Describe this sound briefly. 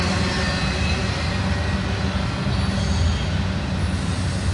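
The last cars of an intermodal freight train, trailer-carrying flatcars, rolling past on the rails with a faint wheel squeal.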